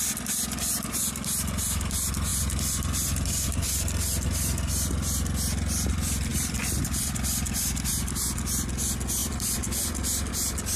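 Trigger spray bottle squirting cleaner onto truck paint in quick repeated hisses, about three or four a second. Under it runs the steady low hum of the truck's engine idling.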